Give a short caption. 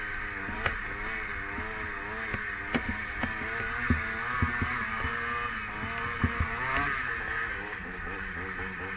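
Yamaha Blaster 200 quad's two-stroke single-cylinder engine revving up and falling back again and again under throttle. A few sharp knocks stand out.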